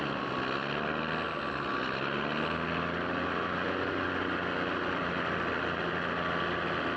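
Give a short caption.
Cargo barge's diesel engine running under throttle.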